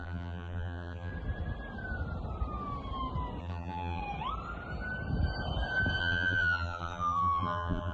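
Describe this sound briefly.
A siren wailing in slow rising and falling sweeps, growing louder, over a low rumble of wind on the microphone.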